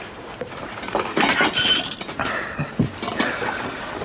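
China, glassware and silverware clinking at a laid table, with a brighter ringing clink about one and a half seconds in.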